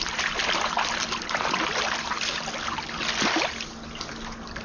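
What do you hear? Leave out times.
Shallow lake water splashing and trickling around a wading Shar Pei and the shore rocks.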